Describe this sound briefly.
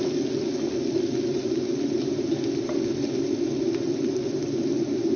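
Chopped onion, garlic and ginger sizzling in olive oil in a wok as a wooden spatula stirs them, over a steady low rush.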